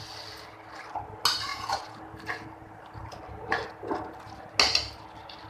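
Metal spoon scraping and knocking against an aluminium kadai as grated bottle gourd is stirred while it fries. There are about six separate knocks at irregular intervals, the last and loudest near the end.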